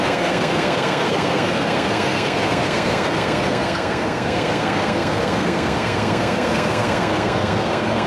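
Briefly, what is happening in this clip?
Jet engines of a taxiing Boeing 737-800 freighter (CFM56) running at idle: a steady rushing noise with a faint tone.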